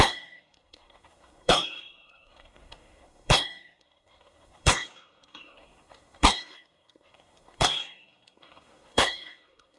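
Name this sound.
pistol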